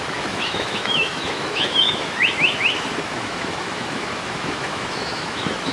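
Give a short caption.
Japanese paradise flycatcher singing.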